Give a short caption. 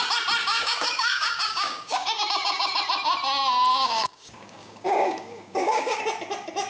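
Babies laughing hard, long runs of quick, breathy belly laughs and giggles, broken off by several sudden cuts.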